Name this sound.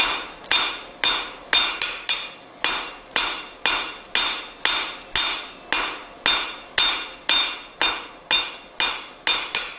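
hammer on anvil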